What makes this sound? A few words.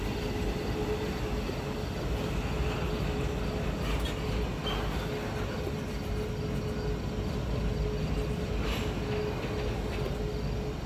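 freight train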